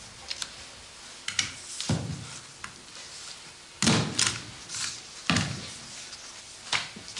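Three dull thuds about a second and a half apart, with small clicks and paper rustling in between, as papers are handled at an office desk.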